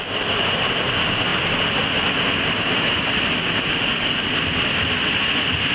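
PKP Intercity EP07 electric locomotive and its passenger coaches passing close by: loud, steady running noise of wheels on rail with a high steady tone on top. It starts suddenly from silence and cuts off suddenly near the end.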